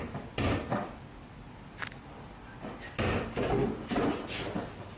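A series of irregular knocks and thumps, about seven in all, with a sharp click about two seconds in.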